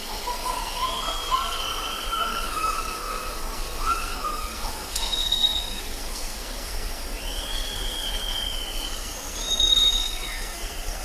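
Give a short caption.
Forest ambience with several birds calling.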